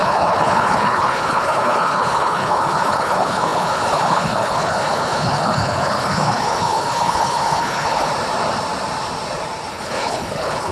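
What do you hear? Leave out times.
Twin CFM56-7B turbofans of a Boeing 737-700 running on the runway: loud, steady jet noise with a high fan whine.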